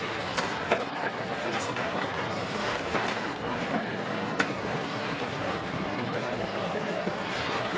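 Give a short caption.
Liebherr R 974 and Hitachi 870 high-reach demolition excavators running steadily while breaking up a concrete high-rise, with a continuous crackle and rattle of falling concrete debris and frequent sharp knocks and cracks.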